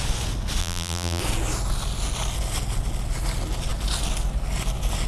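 Crunching and scraping of a metal spoon scooping fine salt from its container, with a few sharp clicks, over a steady low rumble.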